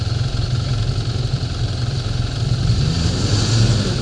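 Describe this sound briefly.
Snowmobile engines idling with a steady low hum. The throttle is blipped a few times, each a short rise and fall in engine pitch, as the machine creeps forward behind another snowmobile.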